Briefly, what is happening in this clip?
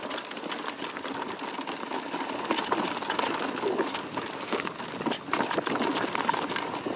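Mountain bike descending a rough singletrack trail: tyres rolling over dirt and rock, with frequent rattles and knocks from the bike, and a faint steady whine underneath.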